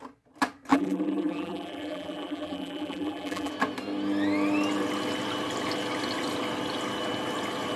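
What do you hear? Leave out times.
Electric stand mixer: a few sharp knocks and clicks as the beater is fitted and the head lowered.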